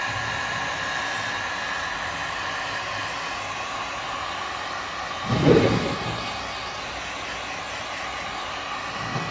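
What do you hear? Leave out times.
Handheld electric heat gun blowing steadily while it shrinks heat-shrink tubing over a soldered wire joint.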